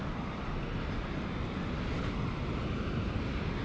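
Wind buffeting the microphone over the steady rush of surf breaking below the cliffs.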